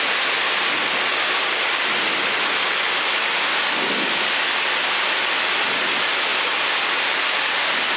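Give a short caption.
Steady rush of wind over a camera mounted outside on the wing of a small propeller aircraft in flight, with a faint steady hum of the engine and propeller beneath it.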